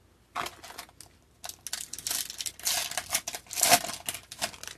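Foil wrapper of a hockey trading-card pack crinkling and tearing as the pack is ripped open and peeled off the cards. It is a run of irregular crackly rustles starting about half a second in, growing denser and louder in the second half, and loudest near the end.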